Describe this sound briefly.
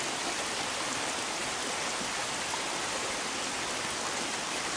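Small waterfall on a rocky mountain stream, water splashing steadily over the rocks in an even, unbroken rush.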